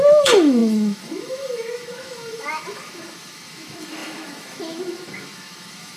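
A toddler's drawn-out wordless vocal sound that rises and then falls in pitch, with a sharp knock about half a second in, followed by a softer held hum-like sound and a few brief babbles.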